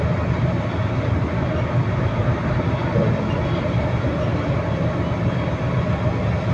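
Heavy machinery running with a steady low drone that holds even throughout, with no separate knocks or bangs.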